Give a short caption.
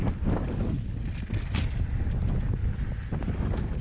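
Wind rushing over the microphone of an action camera on a moving mountain bike, with the low rumble of tyres on a dirt trail and frequent short knocks and rattles as the bike rolls over bumps.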